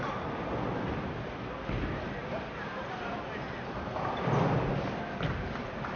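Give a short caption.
Bowling-centre din.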